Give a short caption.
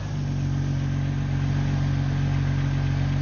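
Jeep Wrangler TJ engine idling steadily just after start-up. It still has the cylinder 3 misfire, worst at idle, that a new coil pack has not cured.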